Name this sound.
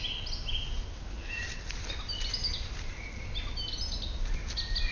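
bird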